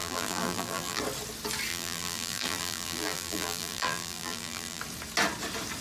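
Rice and vegetables sizzling in hot oil in a stainless steel sauté pan as they are stirred and scraped across the bottom with a utensil. A steady hiss of frying, with several sharp knocks of the utensil against the pan.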